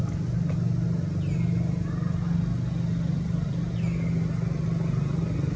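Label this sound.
vehicle engine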